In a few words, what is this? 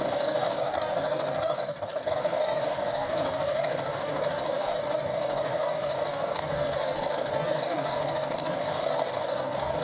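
sewing machine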